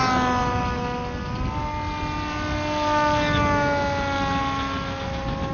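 Electric motor and propeller of a HobbyKing Super G RC autogyro in flight, making a steady pitched whine. The whine drops sharply in pitch right at the start, rises again about one and a half seconds in, then slowly eases down.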